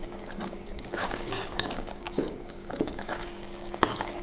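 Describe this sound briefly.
Steel ladle stirring thick chicken masala in an aluminium pressure cooker, clinking and scraping against the pot at irregular moments.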